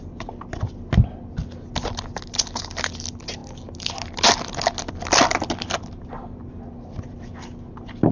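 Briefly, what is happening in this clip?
Hands shuffling trading cards with light clicks and slides.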